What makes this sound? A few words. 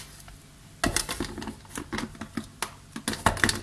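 food chopper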